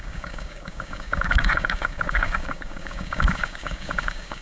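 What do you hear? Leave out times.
Mountain bike clattering over a rough stony track: a dense stream of clicks and knocks from the frame and wheels.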